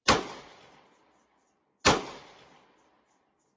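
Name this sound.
pistol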